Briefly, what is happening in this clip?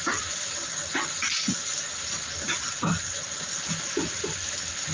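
Chicken feet and eggs simmering in a sauce in a nonstick wok on a gas burner.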